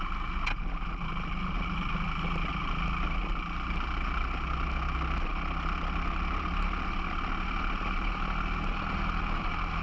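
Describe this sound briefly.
Onboard sound of a Briggs & Stratton 206 single-cylinder four-stroke kart engine running at racing speed, its note stepping down and back up several times as the kart slows for corners and accelerates out of them.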